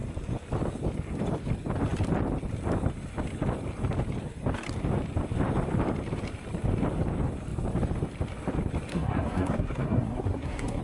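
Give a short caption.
Wind buffeting the microphone over the rattle and knocking of a mountain bike riding rough downhill trail, with dense irregular knocks throughout.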